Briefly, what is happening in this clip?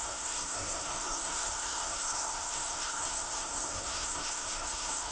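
Small battery-operated airbrush running steadily, its motor buzzing with a hiss of air, as it blows out wet acrylic paint on the canvas.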